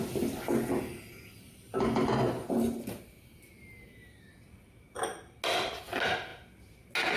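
A spatula lifts fried potatoes out of hot oil in a steel kadai, with a light sizzle dying away and a few soft knocks. Then come about five sharp clatters of the spatula and utensils against a steel plate.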